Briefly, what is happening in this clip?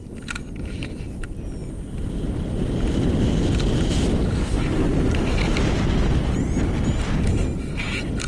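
Wind rushing over an action camera's microphone in flight under a tandem paraglider.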